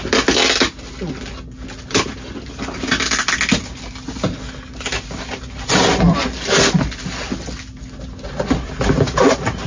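Cardboard shipping box being opened by hand: tearing and rustling in irregular bursts, with a few sharp knocks and clicks in between.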